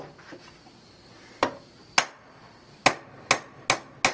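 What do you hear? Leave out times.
Sharp metal taps on a 1/8-inch brass rod, driving it through the drilled hole as a pin for a knife handle. The taps come in several quick runs with pauses between.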